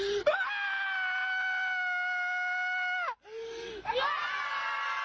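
Two long, high-pitched screams. The first begins as a short lower cry, jumps up and holds steady for about three seconds before breaking off. The second slides up higher and holds.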